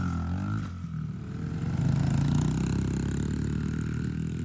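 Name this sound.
dirt bike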